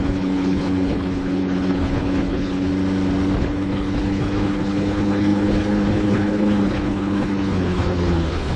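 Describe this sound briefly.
Open dune buggy's engine running at a steady speed over a sandy trail, with wind and tyre noise.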